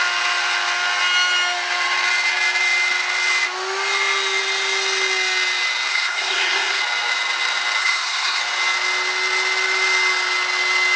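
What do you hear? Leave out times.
Porter-Cable router running steadily with a template routing bit, cutting a recess into a plywood workbench top: a constant motor whine over the hiss of the cut, wavering slightly in pitch now and then.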